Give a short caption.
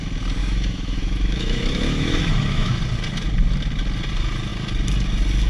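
Dirt bike engine revving up and down repeatedly while riding a rough trail.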